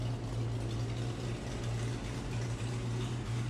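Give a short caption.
El Camino's engine running on its newly installed Holley EFI, idling steadily and running a lot better after a change to the EFI setup.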